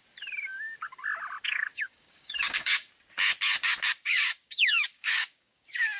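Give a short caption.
White-rumped shamas calling.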